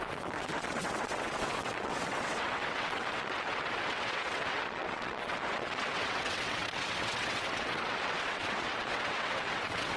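Wind buffeting the microphone over the steady rush of water from sailboat hulls and bow waves moving fast under sail.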